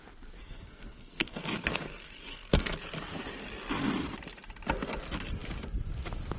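Mountain bike coming down a rocky, technical trail: steady tyre noise, with rattling clatter and sharp knocks at uneven times from the bike jolting over rocks. The loudest knock comes a little under three seconds in.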